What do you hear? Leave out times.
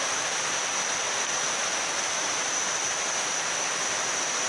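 Meat and an egg sizzling in hot fat on a stone slab heated by a wood fire, a steady dense hiss. A steady high-pitched drone sits over it throughout.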